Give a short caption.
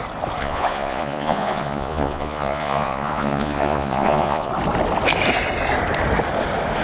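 Water splashing and rushing against a surfboard as a surfer paddles with his hands, with wind buffeting a microphone mounted on the board.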